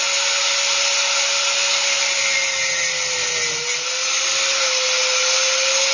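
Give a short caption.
Corded angle grinder switched on and spinning up.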